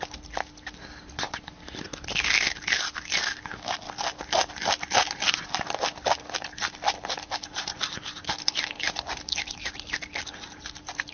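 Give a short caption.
Crisp fried chicken skin crunching as it is bitten and chewed close to the microphone: a dense run of sharp crackles.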